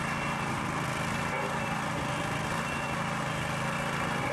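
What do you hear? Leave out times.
Onboard engine of an Aust-Mech ADOG drive-over grain hopper running steadily while its hydraulics are worked.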